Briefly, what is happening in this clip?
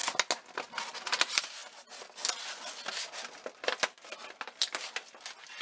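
Clear plastic blister tray being handled and pried apart by hand: thin stiff plastic clicking, crackling and crinkling in irregular snaps.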